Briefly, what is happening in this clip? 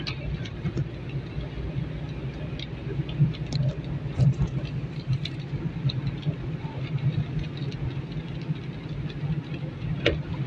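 Inside a moving car on a wet road: a steady low rumble of engine and tyres, with scattered, irregular ticks of raindrops striking the windscreen.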